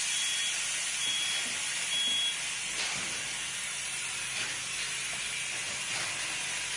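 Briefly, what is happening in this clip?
Pillow compression packing machine: a click with a short falling whine.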